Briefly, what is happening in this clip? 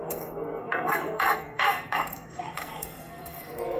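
Kitchen clatter.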